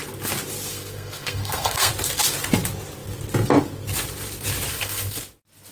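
Cling-film-wrapped dough and a roll of cling film being handled on a stone countertop: a few sharp knocks and taps, the loudest about two and three and a half seconds in, over a faint low hum, cutting out briefly near the end.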